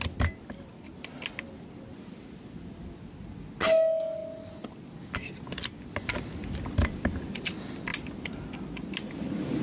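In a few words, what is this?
air rifle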